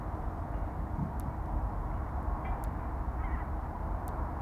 Drammendorfer Polder, Kubitzer Bodden - Electric sheep fence at dike
Electric sheep fence at dike sparks and catches wind